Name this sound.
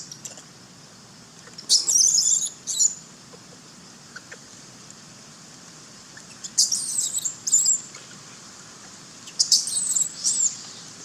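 bird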